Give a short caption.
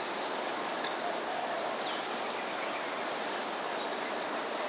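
Outdoor ambience of a steady high insect drone at two pitches, with scattered short high chirps that sweep downward.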